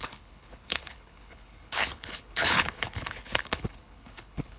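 Trading cards and foil pack wrappers handled close to the microphone: scattered light clicks, with two short rustles about two and three seconds in.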